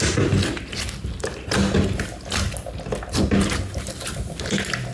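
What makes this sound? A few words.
slime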